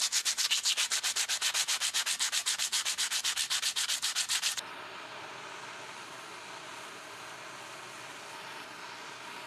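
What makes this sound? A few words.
file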